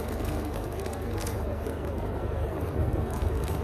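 Plastic courier mailer bag being handled and torn open by hand: a few short, sharp crackles over a steady low background rumble.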